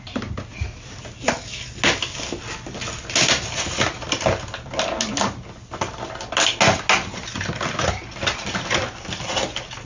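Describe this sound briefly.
Cardboard and clear plastic toy packaging being pried and pulled open by hand: irregular crackling, clicks and snaps.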